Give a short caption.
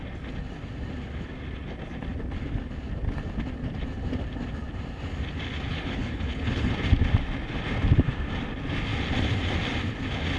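Wind buffeting the microphone on an open boat at sea.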